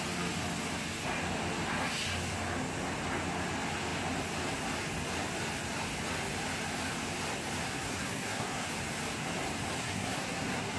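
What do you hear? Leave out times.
Pressure washer running steadily as water is sprayed over a motorcycle in a wash bay: an unbroken hiss of spray over a low machine hum.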